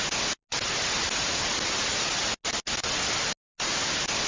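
TV static hiss, even and steady, that cuts out abruptly for a split second about five times.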